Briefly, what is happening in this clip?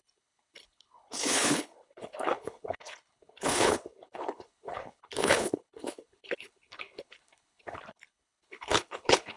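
Close-miked eating.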